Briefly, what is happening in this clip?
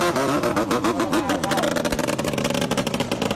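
Long-tail racing boat engines running at high revs, the pitch swinging up and down as the throttle is worked.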